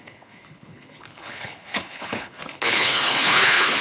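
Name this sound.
cordless drill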